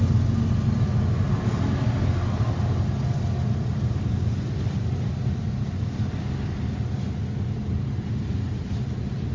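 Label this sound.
freight train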